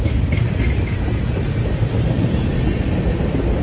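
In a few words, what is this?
freight train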